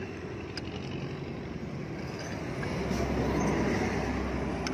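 A road vehicle passing by, its engine rumble rising and fading about three to four seconds in, with a few sharp metal clicks of wrenches working on a motorcycle's rear sprocket.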